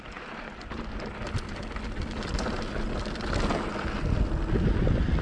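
Mountain bike rolling fast down a dry dirt trail: tyres crunching over loose gravel with many small clicks and rattles, and wind rumbling on the microphone, growing steadily louder as speed builds.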